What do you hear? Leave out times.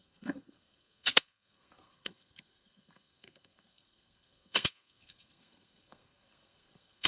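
Nail gun firing into pallet-wood roof trim.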